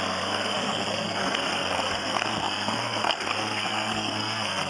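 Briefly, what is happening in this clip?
A Jeep Cherokee's engine running steadily at low revs as it crawls over rocks, a low even hum over a steady hiss.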